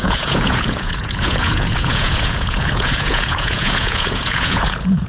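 A breaking wave crashes over a sea kayak and washes over the microphone: loud rushing, gurgling whitewater that cuts off suddenly about four and a half seconds in.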